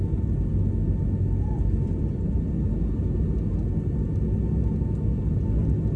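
Jet airliner's engines and airframe giving a steady low rumble, heard from inside the passenger cabin, with a faint steady whine above it.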